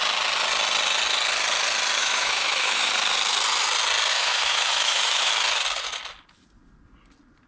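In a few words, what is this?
hedge trimmer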